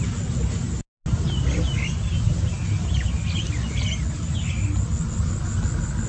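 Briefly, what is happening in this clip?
Insects trilling steadily in a high, pulsing tone.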